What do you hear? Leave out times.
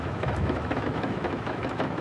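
Steady rain on a window: a dense, even patter of drops with no let-up.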